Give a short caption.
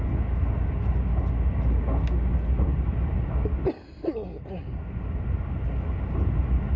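Keisei Skyliner train running at speed: a steady low rumble of wheels on rail with a faint steady whine above it and a few light clicks.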